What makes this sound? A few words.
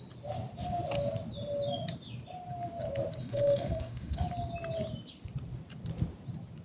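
dove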